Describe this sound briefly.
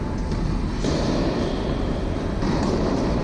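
A steady low rumble.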